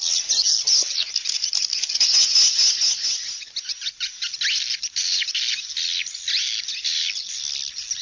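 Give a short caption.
Swallows twittering in a continuous, rapid chatter of high chirps and clicks.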